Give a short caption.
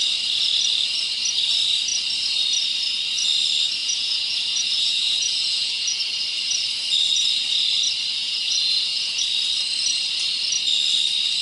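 Steady, unbroken chorus of chirping insects, many overlapping in a fast, even pulsing.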